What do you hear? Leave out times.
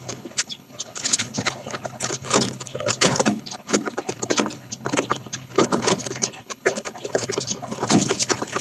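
Hand screwdriver driving screws into a plywood speaker baffle and plastic cabinet: a continuous run of irregular clicks and taps.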